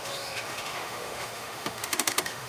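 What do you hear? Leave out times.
Small clicks and scraping from a wooden stick spreading two-part epoxy over a leak in a plastic water jerry can, and from the can being handled, over a steady low hum.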